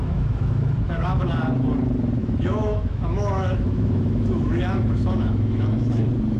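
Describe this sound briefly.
A man talking in bursts over a steady low engine hum from a road vehicle.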